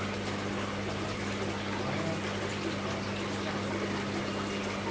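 Aquarium water bubbling and trickling as a faint, steady hiss, over a low, steady hum from the tank's pump.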